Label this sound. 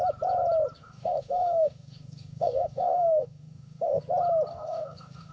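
dove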